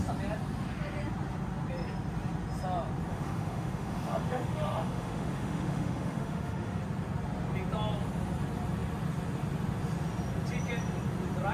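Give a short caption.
Steady low rumble of street traffic and vehicle engines.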